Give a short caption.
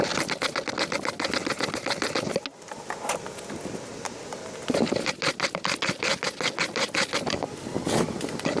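Stiff-bristled push broom sweeping dry leaves across concrete paving slabs: rapid scratchy bristle strokes with crisp leaves crackling.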